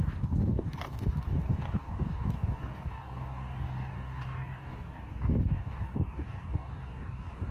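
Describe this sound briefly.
Pony's hoofbeats at canter on a sand arena, a steady run of muffled strikes with a few louder thumps, over a low rumble and indistinct voices.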